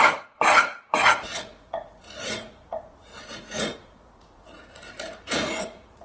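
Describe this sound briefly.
Hand carving tools cutting into walnut.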